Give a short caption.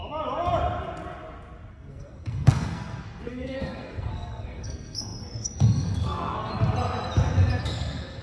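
Indoor volleyball rally: the ball is struck repeatedly with sharp smacks, and players shout calls. Everything echoes in a large sports hall.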